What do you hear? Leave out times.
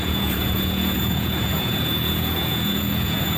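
A steady low engine drone, unbroken and shifting slightly in pitch, with a thin steady high whine above it.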